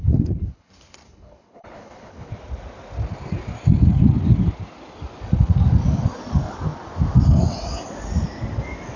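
Wind buffeting the microphone in irregular low gusts, starting about one and a half seconds in after a brief quiet spell with one soft thump. A car drives past on the roundabout.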